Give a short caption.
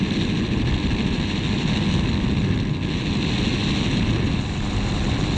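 Gyrocopter in flight: its engine and pusher propeller run at a steady drone, mixed with a rush of air around the open cockpit.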